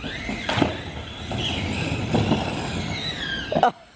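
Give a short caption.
Skateboard and kids' kick-scooter wheels rolling on a concrete path.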